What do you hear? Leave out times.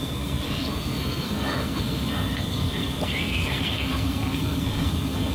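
Outdoor waterside ambience: birds calling now and then over a steady low rumble, with a faint steady high-pitched hum throughout.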